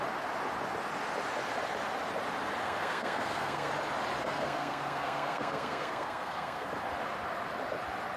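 Steady road and wind noise from vehicles driving along a freeway, a continuous rushing with no voices, played from the soundtrack of a news clip.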